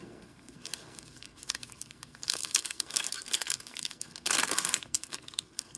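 Wrapper of a Topps baseball card pack being crinkled and torn open by gloved hands: a dense crackle that grows about one and a half seconds in, with the loudest tear about four and a half seconds in.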